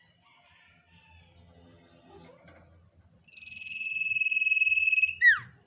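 A common iora singing: a long, steady, slightly trilled whistle, held for nearly two seconds and growing louder, ends in one short, sharp downward-slurred note. Softer, faint chattering notes come before it.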